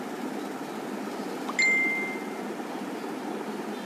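A single short ding about two seconds in, one clear tone ringing out and fading in under a second, over a steady background hum of room noise.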